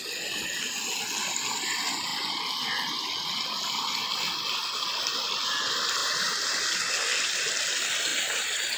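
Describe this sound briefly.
Fast water flowing along a concrete-lined channel: a steady rushing noise that grows louder in two long stretches.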